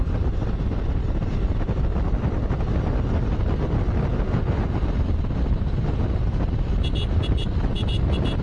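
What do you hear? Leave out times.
Steady wind buffeting on the microphone over a Yamaha motorcycle running at cruising speed.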